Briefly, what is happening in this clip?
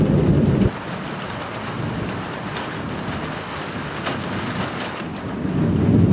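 Thunder rolling over steady heavy rain in a severe thunderstorm.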